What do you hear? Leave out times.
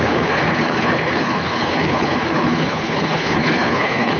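ATR 72-600 turboprop engine running steadily during pushback: a continuous high whine over a broad rumble.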